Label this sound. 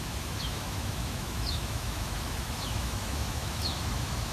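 bird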